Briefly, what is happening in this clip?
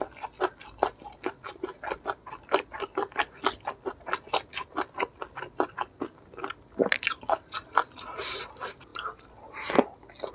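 Close-miked chewing of a hand-fed mouthful of rice with blood cockles in chili sambal and petai beans.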